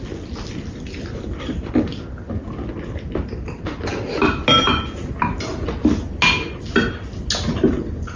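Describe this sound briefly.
Wooden spoons and chopsticks tapping and scraping against ceramic bowls during a meal.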